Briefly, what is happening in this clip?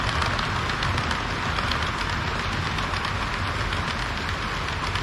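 HO-scale model freight train (an EH200 electric locomotive hauling tank cars) rolling over plastic sectional track.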